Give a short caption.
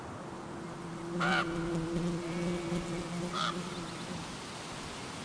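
Rural outdoor ambience.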